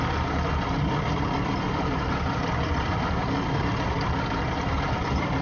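Steady low rumble of a fishing boat's engine running at idle.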